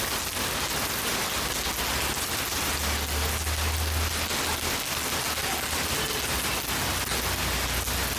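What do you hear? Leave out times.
Steady rain falling on puddles and waterlogged ground.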